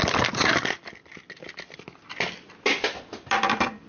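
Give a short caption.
Handling noise: irregular rustling, scraping and a few light knocks as the recording phone is picked up, moved and set down over a table, with craft materials put in place.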